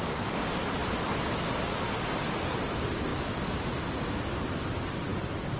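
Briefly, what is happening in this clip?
Waterfall rushing steadily: a loud, even wash of falling water with no break.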